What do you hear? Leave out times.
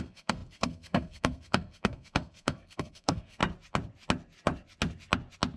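Hammer blows on the steel stabilizer mount plate, driving it into line with the tractor's bolt holes.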